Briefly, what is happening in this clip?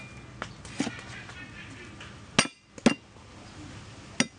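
Heavy steel cleaver chopping a root on a thick wooden chopping block: about eight sharp, irregular chops.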